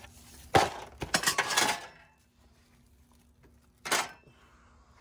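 Clear plastic stretch wrap crinkling and crackling while plastic-wrapped steel welding-table parts are handled and unpacked, with light knocks of the metal pieces. A cluster of bursts comes about a second in and runs for about a second, and one more short burst comes about four seconds in.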